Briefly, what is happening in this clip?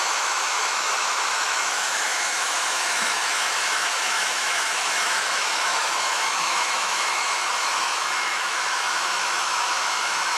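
Small handheld electric hair dryer running steadily, blowing air into the fur of a squirrel mount, with a thin steady whine over the rush of air.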